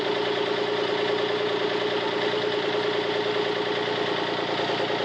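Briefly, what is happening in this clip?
Small inboard marine diesel engine idling steadily, heard close up through the open engine hatch.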